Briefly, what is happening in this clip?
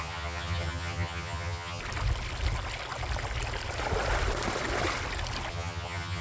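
Koi pond water trickling steadily.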